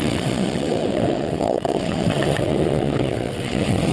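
Cardboard diaper box sliding across the floor, making a continuous scraping rumble with a few light knocks.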